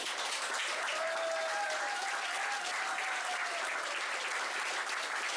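Crowd applauding, a steady wash of many hands clapping.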